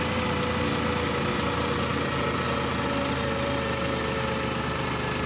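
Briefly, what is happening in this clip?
Farmtrac 60 tractor's three-cylinder diesel engine running steadily while the tractor drives along.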